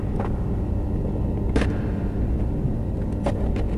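A few sharp clicks and light knocks from electrical cable and plastic junction-box and switch fittings being handled as wires are routed, over a steady low background rumble.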